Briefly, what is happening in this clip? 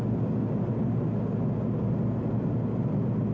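Cabin noise of a Pilatus PC-12 in flight: its single Pratt & Whitney PT6A turboprop engine and propeller make a steady, loud, low noise that does not change.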